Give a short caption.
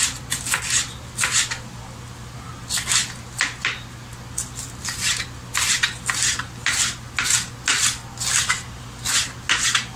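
Kitchen knife cutting through bell pepper onto a plastic cutting board.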